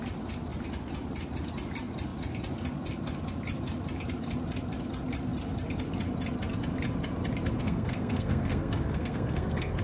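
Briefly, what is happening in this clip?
Belt-driven farm huller (thresher) running, its engine and drive belts and pulleys turning with a steady, fast mechanical clatter.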